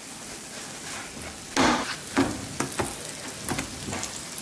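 Oil sizzling under sugar-filled flatbreads on an electric griddle as they are turned with a silicone spatula. About five sharp taps over the steady frying hiss, the loudest about two seconds in.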